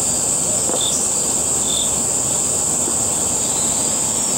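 Insects trilling in a steady high-pitched chorus, with two short, lower chirps about one and two seconds in.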